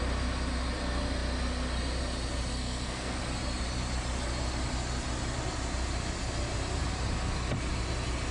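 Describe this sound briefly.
Wood-Mizer LT50 portable band sawmill running steadily as its sawhead cuts a log into boards.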